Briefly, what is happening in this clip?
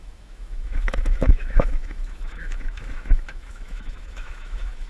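A muskie hitting the lure beside the boat.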